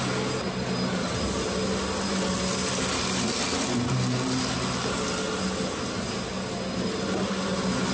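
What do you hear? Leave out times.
Dyson DC04 cyclonic upright vacuum cleaner running steadily while pushed over a dirty carpet, a motor hum with a rushing of air.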